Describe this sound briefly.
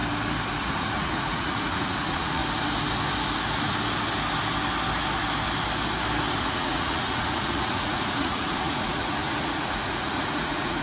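Steady mechanical drone with several constant hums and a faint higher whine, unchanging throughout, like running machinery on an airport ramp.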